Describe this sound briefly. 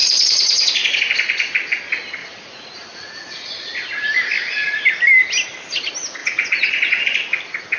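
Several birds singing at dusk, phrases of varied whistles and chirps starting and stopping throughout.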